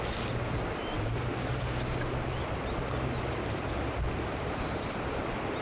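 Outdoor ambience: birds chirping over a steady rushing background noise, with a single low thump about three and a half seconds in.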